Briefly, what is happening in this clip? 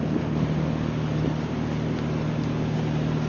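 Cruise boat's engine running with a steady low hum, heard from on deck, with some wind on the microphone.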